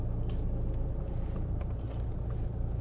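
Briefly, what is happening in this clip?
Saab 9-5 driving off at low speed, heard from inside the cabin: a steady low engine and road rumble with a few scattered clicks and ticks.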